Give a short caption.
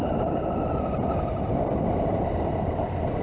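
Triumph Tiger 800's three-cylinder engine running on a gravel track.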